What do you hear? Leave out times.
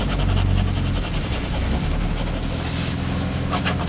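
Paint-pen nib scribbling back and forth on mixed media paper in soft, intermittent scratchy strokes, over a steady low hum.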